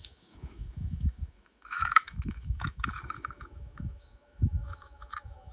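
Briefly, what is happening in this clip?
Irregular handling noise: soft knocks and rustles with a few sharper clicks, over a faint steady hum.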